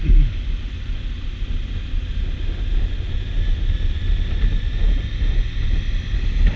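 Wind rushing over the microphone on a Honda Africa Twin CRF1000L motorcycle at road speed, a steady low rumble with its parallel-twin engine running underneath.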